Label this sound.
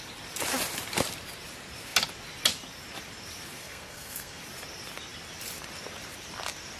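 wooden sticks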